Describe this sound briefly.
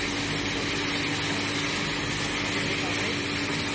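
Steady running of heavy construction machinery's diesel engine.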